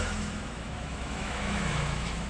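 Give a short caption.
A motor vehicle passing by.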